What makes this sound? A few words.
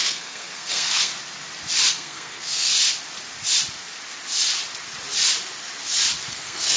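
broom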